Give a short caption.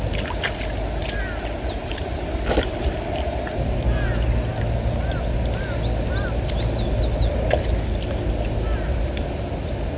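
Outdoor ambience: birds chirping in short repeated calls over a steady high-pitched drone and a low rumble of wind.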